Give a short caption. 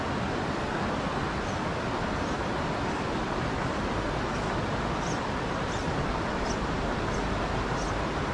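Steady rush of a shallow, rocky creek flowing over stones and riffles, with scattered faint, short high bird chirps throughout.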